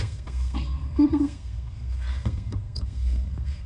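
Light rustling and scraping of hands smoothing adhesive contact film onto a notebook cover, with a few small clicks over a low steady hum.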